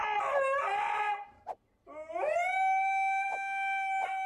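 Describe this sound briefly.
Husky howling: a short call with a wobbling pitch.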